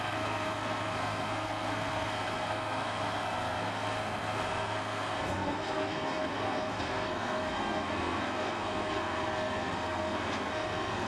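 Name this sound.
engine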